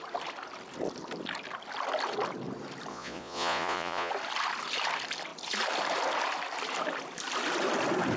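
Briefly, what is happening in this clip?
Kayak paddle strokes: the double-bladed paddle dipping and pulling through calm water, alternating sides, with splashes and drips at an unhurried, even pace.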